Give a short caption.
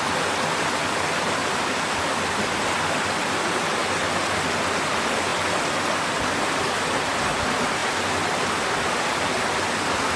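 Mountain valley stream rushing over rocks: a steady, dense rush of flowing water.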